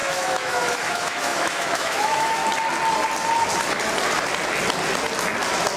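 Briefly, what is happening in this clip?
Audience applauding, a steady clapping with a few voices calling out over it.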